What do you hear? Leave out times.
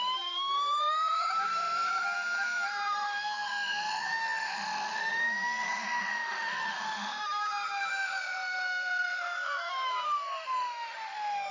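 Several fire engine sirens wailing together, their pitches rising and falling out of step, with steady blaring tones at times: sounded as a salute for a fallen firefighter.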